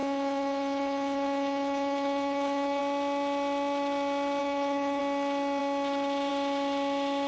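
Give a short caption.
Stock electric motor and propeller of a Nitroplanes Hawk Sky model plane, whining at a steady cruise throttle.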